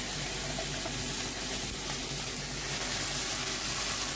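Hot oil sizzling steadily in a pan as handfuls of freshly washed, still-wet ponnanganni greens (dwarf copperleaf) are dropped in on top of fried onion and tempering; the pan is running very hot.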